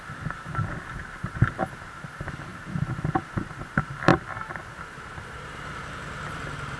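Harley-Davidson Softail V-twin engine running at low speed, a low uneven rumble broken by scattered knocks and clicks, with one sharp click about four seconds in.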